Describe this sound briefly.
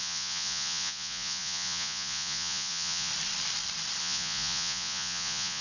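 Beef-and-green-onion rolls sizzling as they fry on a hot griddle pan, a steady hiss that grows a little louder as more rolls go on, with a few light clicks from the tongs.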